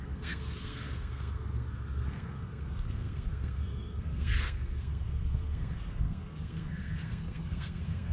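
Hands handling a clump of dug soil around a coin, with soft rustles and two sharper crackles, about half a second in and about four and a half seconds in, over a low wind rumble on the microphone and a steady high-pitched insect buzz.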